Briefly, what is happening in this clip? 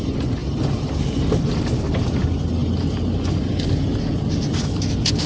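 Vehicle driving on a dirt road, heard from inside the cab.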